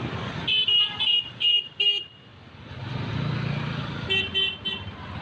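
Busy street traffic with a vehicle horn beeping in short quick toots: about five in a cluster near the start, then three more near the end. Between the two clusters an engine's rumble swells as a vehicle passes close.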